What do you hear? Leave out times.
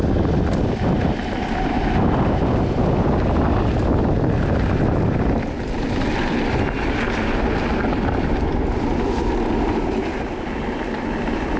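Heavy wind buffeting the camera microphone on a fast-moving electric mountain bike, mixed with tyre rumble on a dirt and gravel track. Scattered knocks and rattles come from the bike going over bumps.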